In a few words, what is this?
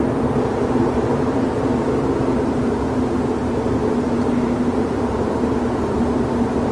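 room hum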